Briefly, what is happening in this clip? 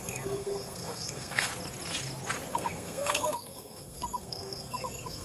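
Insects trilling outdoors in long runs of rapid, even, high-pitched pulses.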